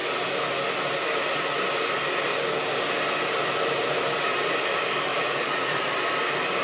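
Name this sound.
hair dryer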